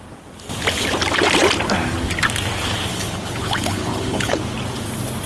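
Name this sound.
water splashing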